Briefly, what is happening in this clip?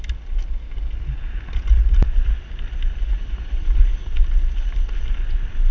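Mountain bike riding a dirt singletrack, heard from a helmet-mounted camera: wind buffeting the microphone as a low rumble, tyres hissing and crunching over dirt and stones, and scattered sharp clicks and rattles as the bike goes over bumps.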